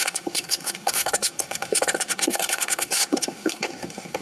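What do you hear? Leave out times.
Steel V-notched trowel scraping thinset mortar onto a backsplash wall in many short, irregular strokes, with sharp clicks as the trowel meets the wall and the mortar.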